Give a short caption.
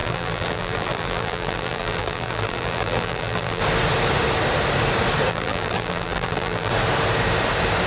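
Hydraulic power unit of a 2-tonne four-post cargo lift running as the platform rises: an electric motor and pump giving a steady hum with one held tone over an even hiss.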